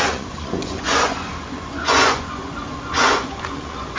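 A man blowing hard through a fabric face mask with an exhalation vent, four short puffs of breath about a second apart, aimed at a lit match.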